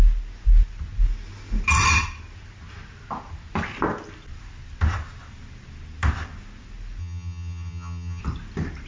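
Hands working a photographic print in a darkroom developing tray: scattered knocks and light clatter against the tray, with a louder swish of the liquid a little over one and a half seconds in.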